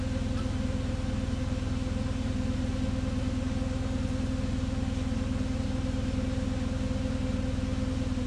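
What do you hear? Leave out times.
Forklift engine running at a steady idle.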